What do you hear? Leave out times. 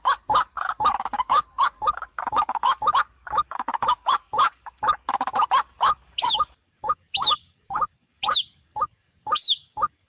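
White-breasted waterhens calling.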